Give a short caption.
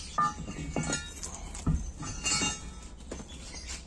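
Hand hammer forging red-hot steel on an anvil to draw out a sickle blade.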